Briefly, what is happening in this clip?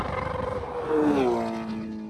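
Rally car approaching flat out, its engine note climbing slowly with sharp pops.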